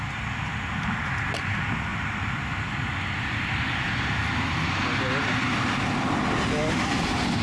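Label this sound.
golf club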